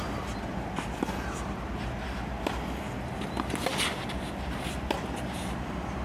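Tennis ball being struck by racquets and bouncing on the court in a rally: sharp pops roughly once a second, over a steady low background hum.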